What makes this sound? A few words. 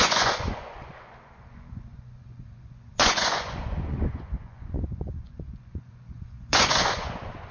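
pistol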